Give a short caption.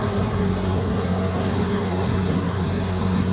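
John Deere 270C LC excavator's diesel engine running steadily, its pitch shifting a couple of times as the arm works.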